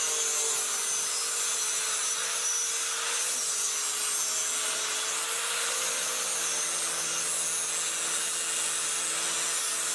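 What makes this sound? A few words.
angle grinder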